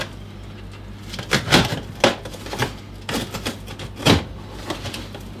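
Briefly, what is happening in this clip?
Hands working inside a large cardboard box, rustling plastic wrapping and cardboard packing, with sharp knocks scattered irregularly throughout. A steady low hum runs underneath.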